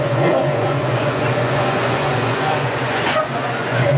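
Ride car of Radiator Springs Racers running along its track with a steady low motor hum, and a short knock about three seconds in.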